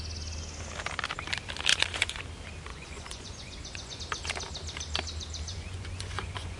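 Outdoor ambience with a small bird singing rapid, high trills: one brief trill at the start and a longer one from about two and a half seconds in. Light clicks and rustles of handling plaster containers and a plastic water bottle sound over a steady low rumble.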